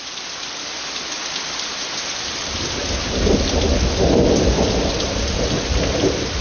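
Steady rain fading in, with a low rumble of thunder building about two and a half seconds in and swelling near the middle.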